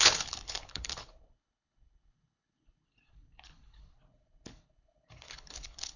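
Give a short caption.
Foil trading-card pack torn open by hand, its wrapper crinkling.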